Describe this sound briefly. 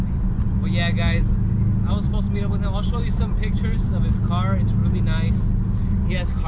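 Dodge Charger engine running, heard from inside the car.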